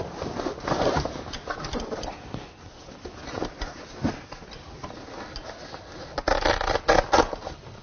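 Hook-and-loop (Velcro) straps of a fabric cupboard being wrapped around a camping table's aluminium frame and pressed shut: short rasping rips with fabric rustling, the loudest cluster about six to seven seconds in.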